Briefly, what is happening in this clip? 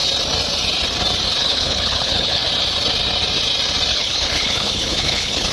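A homemade circular sawmill runs steadily, its engine humming low under the spinning blade. A higher-pitched cutting sound comes and goes in several long stretches as the blade rips through the log.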